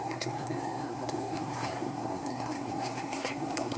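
A cat chewing and licking wet cat food off a plastic plate: irregular small clicks and smacks over a steady low hum.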